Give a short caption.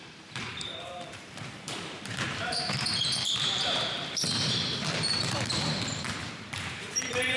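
Basketball bouncing repeatedly on a hardwood gym floor, mixed with players' shouts and calls, all echoing in a large gymnasium.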